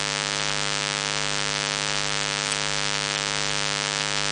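Steady electrical mains hum, a buzzy drone that holds constant without change.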